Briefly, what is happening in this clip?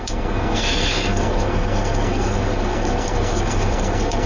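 Scratchy rubbing and handling noise of gloved hands working a hand-held brake pipe flaring tool and copper brake pipe, over a steady low hum.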